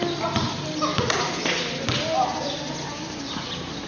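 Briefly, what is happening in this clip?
A basketball bouncing on a concrete court, with a few sharp bounces.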